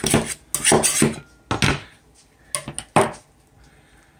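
About seven sharp clacks and knocks over roughly three seconds as a metal scraper tool and a resin printer's metal build plate are handled and knocked against a tray.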